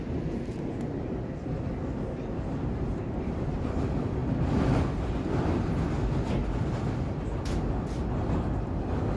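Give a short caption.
R142A subway train running along the track, a steady rumble of wheels on rail with scattered clicks over the rail joints, heard from on board.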